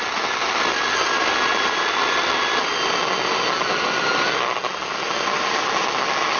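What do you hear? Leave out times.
Parkside 12-volt cordless mini chainsaw running and cutting through a dry, fairly hard maple branch, the chain chewing through the wood with a steady motor whine.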